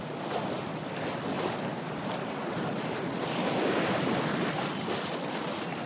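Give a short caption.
Sea rushing along the hull of a sailing ship under way before the wind, with wind blowing across the deck.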